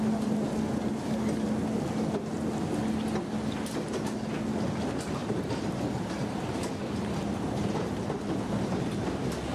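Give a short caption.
Tourist road train (a small tractor pulling open carriages) rumbling and rattling over cobblestones as it drives off.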